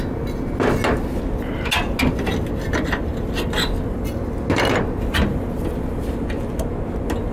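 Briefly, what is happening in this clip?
Rusty sheet-metal gas burner tubes from a Lennox burner assembly being pulled out and handled, giving irregular metal clinks and clanks over a steady low hum.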